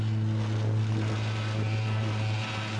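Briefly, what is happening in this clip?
Vibrating egg-layer concrete machine running with a loud, steady hum, its high-frequency mould vibration for dry-cast concrete.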